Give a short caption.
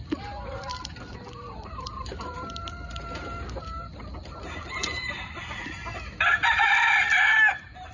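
Chickens clucking and calling.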